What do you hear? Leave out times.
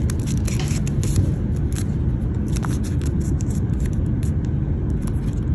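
Light clicks and scrapes, scattered throughout and a few sharper ones among them, over a steady low background rumble.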